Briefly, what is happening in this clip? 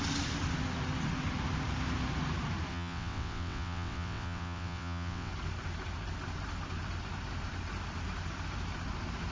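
Diesel engines of a Caterpillar tracked excavator and a ten-wheel dump truck running steadily.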